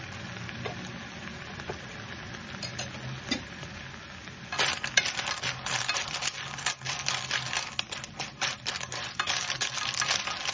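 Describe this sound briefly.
Snails in their shells sizzling steadily in sauce in a frying pan.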